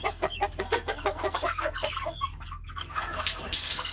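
A flock of chickens clucking, a steady run of short calls several a second, with a short burst of noise about three-quarters of the way through.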